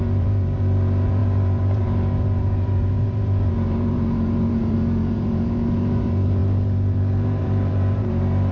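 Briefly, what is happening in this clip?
Honda HS828 two-stage snowblower's engine running steadily at a constant speed while clearing snow.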